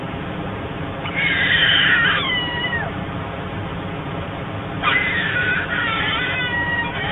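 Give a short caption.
Cat-like mewing calls, likely from the young white storks.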